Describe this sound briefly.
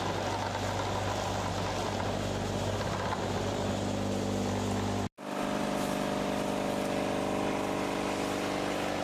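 Concrete vibrating table running under rubber kerb-stone moulds filled with concrete: a steady mechanical hum.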